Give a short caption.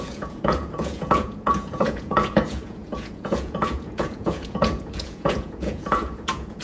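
Wooden pestle pounding papaya salad ingredients in a clay mortar.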